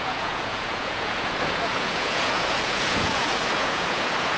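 Ocean surf washing onto the beach, with wind rumbling on the microphone; the wash swells about halfway through.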